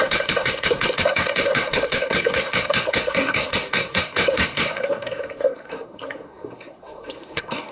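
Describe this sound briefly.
Blended mango juice strained through a fine mesh sieve into a metal jug.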